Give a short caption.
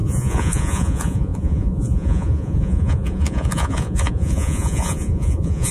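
Tarot cards being shuffled by hand: repeated short scraping and riffling strokes, over a steady low rumble inside a car.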